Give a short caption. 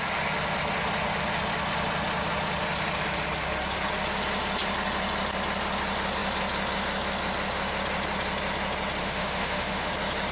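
Mercedes marine diesel engines idling steadily in a cramped engine room, with a dense, even mechanical rumble.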